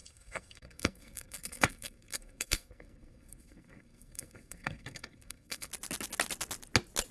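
Socket ratchet clicking as a 13 mm bolt on a power steering line mount is loosened: scattered single clicks, then a quick run of clicks about four and a half seconds in.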